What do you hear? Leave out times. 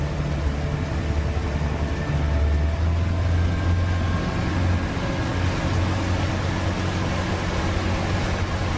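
Mercury outboard motor running on a fishing boat as it gets under way, its pitch stepping up and down a few times.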